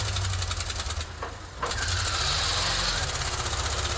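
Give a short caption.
Ford crane truck's carbureted V8 engine running, its revs rising and falling over a steady low rumble.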